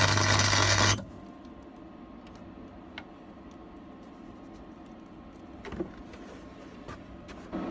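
Gasless flux-core MIG welder striking an arc to put a tack weld in a sheet-metal floor patch: one loud burst of about a second with a steady low hum underneath, cutting off sharply. A few faint clicks of handling follow.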